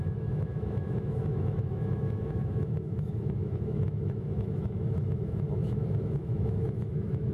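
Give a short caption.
Steady, even cabin noise of a Boeing 777-300ER in flight on approach: the low rumble of its GE90-115B engines and the rush of air past the fuselage, heard from a seat beside the engine.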